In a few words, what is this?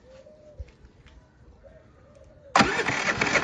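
generator starter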